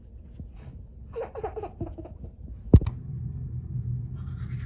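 A few brief murmured voice sounds, then a sharp click about three seconds in, followed by a steady low hum. Near the end comes the rhythmic scratchy scrubbing of a toothbrush on teeth.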